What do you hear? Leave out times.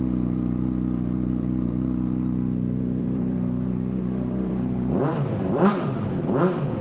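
2006 Honda CBR600RR inline-four engine, fitted with an aftermarket Jardine exhaust, idling steadily.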